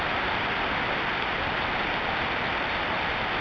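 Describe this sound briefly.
Heavy rain pouring steadily onto a paved street, a constant even hiss with no breaks.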